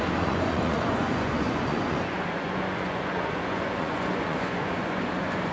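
Steady outdoor background noise: a low hum under an even hiss, with no distinct knocks or splashes standing out.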